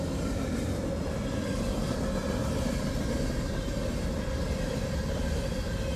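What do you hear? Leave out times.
Mixed freight train cars (tank cars, covered hoppers, autoracks) rolling past close by at speed: a steady, loud rumble of steel wheels on rail.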